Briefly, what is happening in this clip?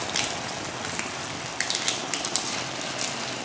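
Spinach and potatoes sizzling gently in a frying pan: a faint steady hiss with scattered small crackles.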